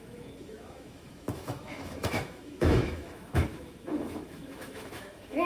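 Bare feet thudding on a gym mat during jumping exercise: a handful of separate thuds, the loudest about halfway through. A child's voice comes in briefly near the end.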